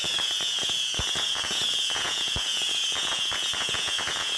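Consumer fireworks firing in a rapid barrage: a dense run of cracks and pops with a few heavier booms among them. A continuous high whistle keeps sliding down in pitch over the top.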